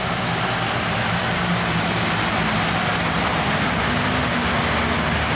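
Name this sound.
road traffic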